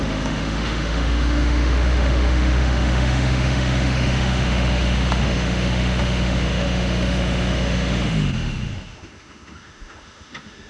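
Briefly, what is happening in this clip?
Lada Niva's engine running and revving several times while reversing a boat trailer down a launch ramp.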